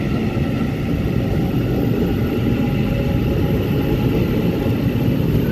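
Taiwan Railway EMU900 electric multiple unit running along the platform: a steady rumble of wheels on rail with a faint, steady electric whine above it.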